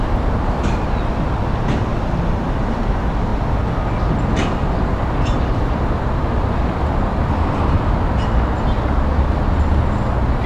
Recorded above water on Tender 1 with SAIC Eco Design Chicago River Works class taught by Linda Keane and Eric Leonardson